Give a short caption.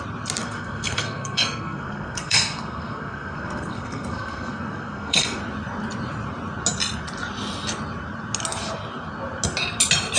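Metal fork and spoon clinking and scraping on a plate while a meal of fish and rice is eaten. The clinks are scattered.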